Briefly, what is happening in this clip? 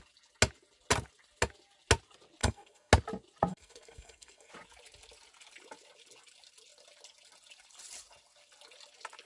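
A blade chopping into a wooden board.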